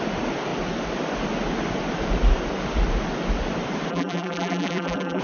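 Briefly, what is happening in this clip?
A fast mountain trout creek rushing steadily over shallow riffles.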